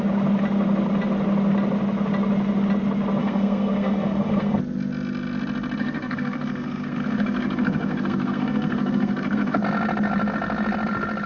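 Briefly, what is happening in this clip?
Stone-working machines running steadily as they grind and shape black limestone, with a spinning wheel working the stone.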